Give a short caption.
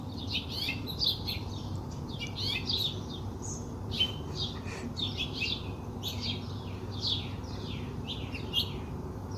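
Small songbirds chirping and tweeting continuously, many quick short chirps one after another.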